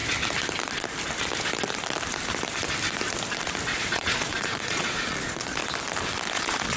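Rain falling, with many irregular sharp drop hits over a steady hiss.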